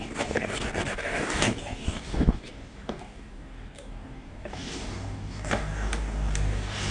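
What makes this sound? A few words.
hand saw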